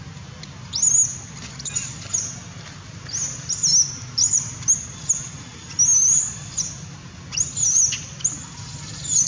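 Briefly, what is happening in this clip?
Young long-tailed macaque crying.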